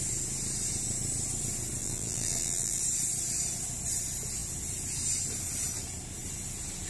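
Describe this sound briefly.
CC201 diesel-electric locomotive working hard under load as it pulls its train up the grade past the listener.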